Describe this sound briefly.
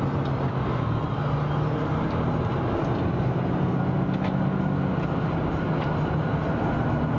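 Mercedes-Benz Actros 1851's 12.8-litre straight-six diesel heard from inside the cab, running loudly as the truck drives, its pitch shifting a few times.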